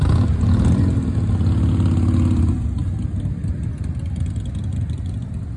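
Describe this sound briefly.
Many motorcycle engines idling together.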